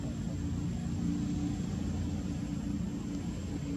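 A steady low engine drone with a wavering hum, under a continuous noisy hiss and a thin, steady high-pitched tone.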